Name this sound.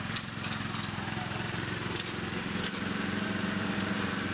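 lawn mower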